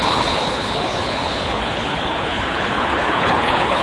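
Steady city street noise: an even hum of road traffic, with no single distinct event.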